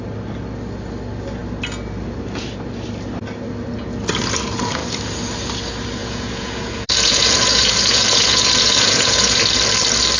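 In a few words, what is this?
frying onions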